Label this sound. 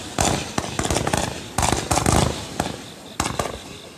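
fireworks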